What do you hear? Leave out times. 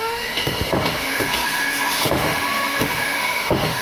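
Electric power tool motor whining steadily at a high pitch.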